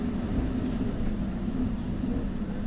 Soundscapes > Nature
Wind cables #1
Wind rushing through overhead electrical cables, creating an eerie singing sound. Recorded in the countryside. The Zoom H2essential recorder was used to record this sound.